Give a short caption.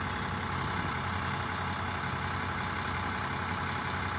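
Heavy machinery's engine running steadily.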